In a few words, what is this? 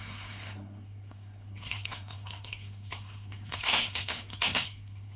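thermal printer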